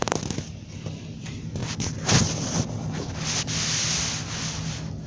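Handling noise from a phone being moved around: rubbing and scraping against the device, with a few quick clicks near the start, a louder scrape about two seconds in and a longer hissing rub shortly after.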